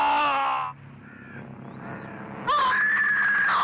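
Several voices yelling together, cutting off about a second in. After a quieter stretch, a single high-pitched human scream rises in and is held for about a second near the end.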